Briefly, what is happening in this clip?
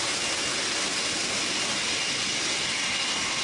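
Boeing 777 twin GE90 turbofan jet engines running as the airliner taxis and turns onto the runway: a steady rushing noise with a faint high whine.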